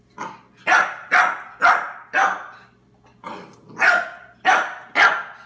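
Young puppy barking: nine short, high yips, five in quick succession, a brief pause, then four more. It is barking at a new chew bone on the floor in front of it.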